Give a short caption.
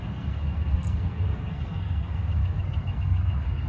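Wind buffeting the microphone: an uneven low rumble.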